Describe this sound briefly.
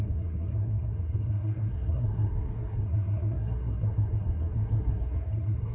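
Steady low outdoor rumble with an even pulse.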